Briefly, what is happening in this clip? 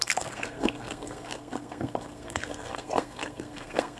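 Close-miked eating of chewy, sauce-coated wide Chinese glass noodles.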